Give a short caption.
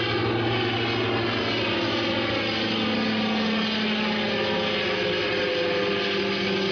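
Piston-engined propeller aircraft droning steadily, with the tone slowly sweeping up and down as the plane passes.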